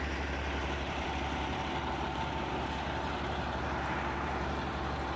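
Fire ladder truck's diesel engine running steadily, a low even drone with a faint steady hum above it.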